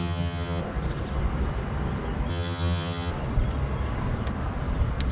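Low, uneven rumbling and rustling on the microphone while climbing. Near the end come two or three sharp metallic clicks of climbing gear knocking together.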